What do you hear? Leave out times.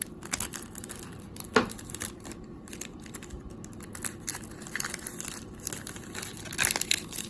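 Foil-laminate packet of toasted nori crinkling in the hands and being torn open.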